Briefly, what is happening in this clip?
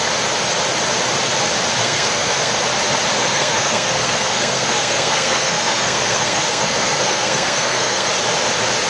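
Steady rush of a small waterfall pouring into a rock pool. After two brief dropouts, a louder, brighter rush of water tumbles over a stepped cascade.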